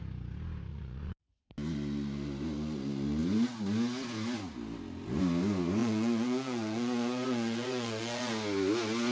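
Enduro dirt bike engine revving hard, its pitch rising and falling over and over as the rider works the throttle up the rutted trail and passes close by. Before this, a steadier low engine note breaks off briefly about one and a half seconds in.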